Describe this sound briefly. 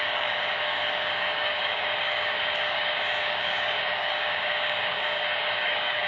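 Handheld 40-channel CB transceiver's speaker giving a steady hiss of radio static, with a faint steady tone running through it and no voice on the channel.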